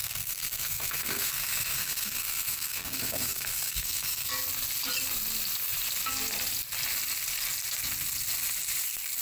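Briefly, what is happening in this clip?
Sliced oyster mushrooms frying in hot oil in a small wok.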